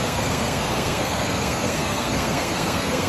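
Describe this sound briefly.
Water pouring over small stepped stone weirs into a shallow pool: a constant, even rushing with no change in level.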